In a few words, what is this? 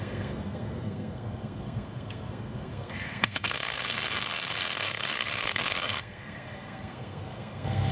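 welder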